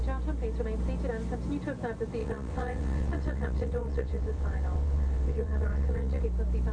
In plane from Exeter Airport